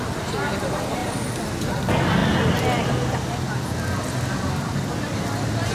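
Crowd voices talking over one another, getting louder about one and a half seconds in, over a steady low hum.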